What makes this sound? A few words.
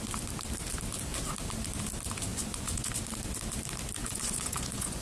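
phone keyboard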